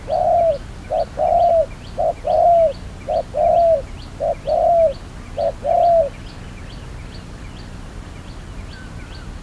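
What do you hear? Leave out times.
Spotted dove cooing.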